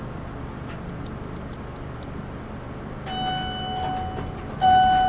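Otis elevator car lantern chime ringing twice, the same single tone each time, about a second and a half apart, the second louder. Two chimes mark a car set to travel down. Before the chimes there are a few light clicks over the steady hum of the car.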